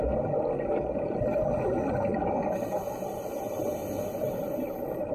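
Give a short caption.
Muffled underwater noise picked up by a camera inside its waterproof housing.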